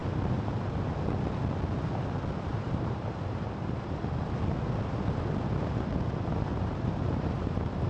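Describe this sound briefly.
Steady wind rush and road noise from a vehicle driving at about 70 to 80 km/h, with wind buffeting the microphone. No engine note stands out.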